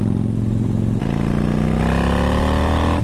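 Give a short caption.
Victory Gunner's 106-cubic-inch Freedom V-twin engine running under way.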